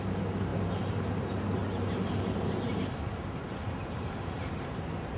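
Steady hiss of outdoor background noise, with a brief high, thin bird call about a second in and another short chirp about four and a half seconds in.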